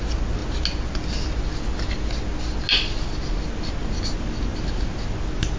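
Light clicks and small plastic handling noises from a Manfrotto Pixi mini tripod being turned in the hands, its ball head and folded legs being worked, with one sharper click about two and a half seconds in.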